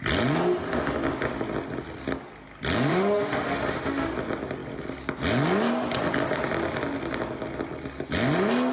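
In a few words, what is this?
car exhaust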